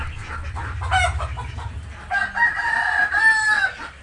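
Rooster crowing once: a long call lasting about a second and a half that drops at the end, with chickens clucking around it.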